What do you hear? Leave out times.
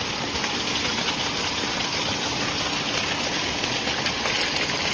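Water gushing at full, unbroken flow from the 2-inch discharge pipe of an electric centrifugal pump running on a bored tube well, with a faint steady hum.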